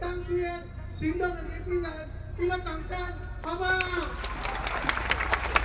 Ketagalan Blvd., Taipei City - In the back of the stage
In the back of the stage, Walking through the site in protest, People cheering, Nearby streets are packed with all the people participating in the protest, The number of people participating in protests over Half a million
Binaural recordings, Sony PCM D100 + Soundman OKM II